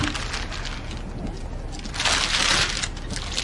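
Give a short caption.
Crinkling and rustling of a flower bouquet's plastic wrapping and a small gift card being handled.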